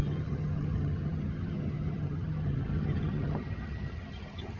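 TVS NTORQ 125 scooter's single-cylinder engine running steadily as the scooter rides at low speed. A short click comes about three and a half seconds in, and the sound then drops noticeably quieter.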